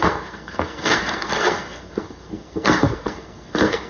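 Cardboard shipping box being handled and opened by hand: a few short rasping, rustling scrapes and one sharp click a little under three seconds in.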